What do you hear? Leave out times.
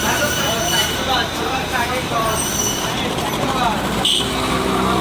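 Street ambience: scattered voices of passers-by.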